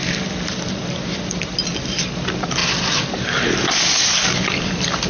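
Chewing a bite of French dip sandwich, with small wet mouth clicks, then a paper napkin rubbing across the mouth for about half a second, about three and a half seconds in.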